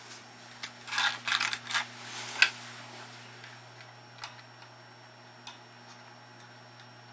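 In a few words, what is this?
handling clicks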